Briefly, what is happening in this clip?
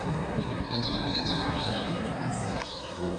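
Outdoor ambience: a steady background rush with small birds chirping now and then.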